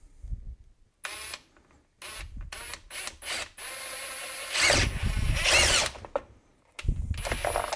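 Cordless drill driving a step drill bit through a hard plastic ammo-box lid to cut a 3/4-inch hole. It runs in several short bursts starting about a second in, then a longer, louder cut in the middle, and one last short burst near the end.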